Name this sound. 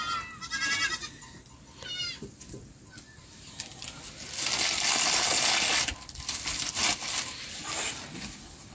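sheep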